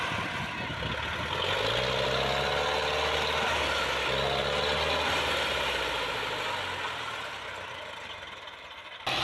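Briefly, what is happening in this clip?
Diesel engine of a Russian-built Belarus tractor working hard under heavy load while hauling a loaded trolley through soft ground.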